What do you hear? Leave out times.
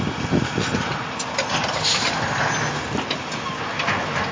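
Concrete pan mixer plant with its hydraulic hopper running.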